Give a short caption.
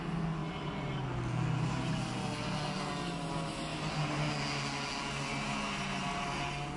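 Several cadet karts' small two-stroke engines racing, each one's pitch repeatedly rising as it accelerates and falling as it lifts off for the corners, several engines overlapping at once.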